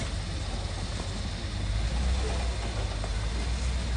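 Hummer H3's engine running low and steady at crawling pace as the 4WD climbs a rock ledge, swelling louder about two seconds in as it works up the step.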